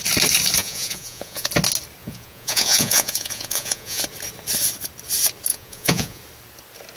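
A trading card being slid into a rigid clear plastic toploader: intermittent rubbing and scraping of the card against the plastic, with small clicks from handling the holder.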